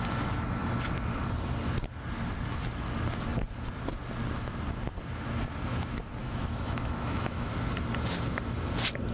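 Steady hum of a dehumidifier and air conditioner running, with several sharp clicks and rubbing noises from the microphone being handled and fitted inside the ear muff cups.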